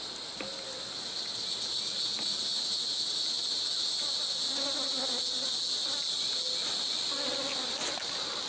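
A steady, high insect buzzing, swelling louder through the middle and easing off again, with a few faint short low notes and clicks under it.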